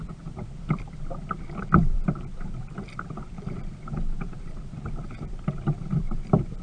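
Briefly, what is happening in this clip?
Water slapping and gurgling against the plastic hull of a Viking Profish Reload sit-on-top kayak as it is paddled.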